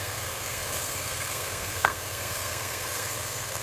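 Steady background hiss with a low hum underneath, and one brief faint click about two seconds in.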